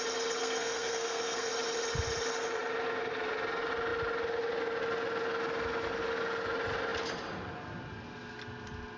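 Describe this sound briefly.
Metal lathe running steadily, turning a bronze bushing on an expanding mandrel during a cut that takes 60 thousandths off the diameter.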